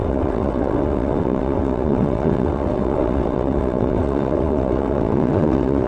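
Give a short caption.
Running noise inside a Yokohama Municipal Subway 3000A-series car with Mitsubishi GTO-VVVF traction control: a steady rumble of wheels on rail.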